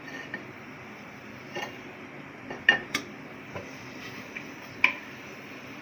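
Sharp metallic clinks and knocks from an empty aluminium pressure cooker pot being handled on the stove. There are about half a dozen separate clinks, the loudest in the second half.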